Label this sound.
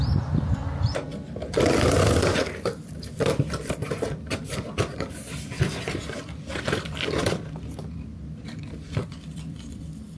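cardboard box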